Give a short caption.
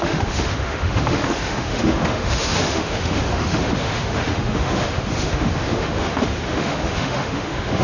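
Wind buffeting the microphone over the rush and slap of choppy water, with a few sharper gusts.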